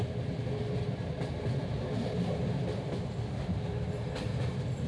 West from Lembork - train passing
(binaural) train stopped in order to let an other train pass. it went by like a flash. the train i was on slowly starts to roll towards the station.
14 August 2014, 23:22